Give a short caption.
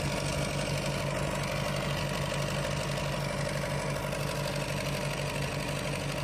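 Cat 955 track loader being started: a steady mechanical running sound for most of the time.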